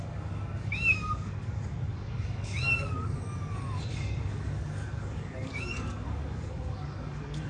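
Kitten meowing: three high mews, about a second in, a longer one around two and a half to three and a half seconds in that falls in pitch, and another about five and a half seconds in.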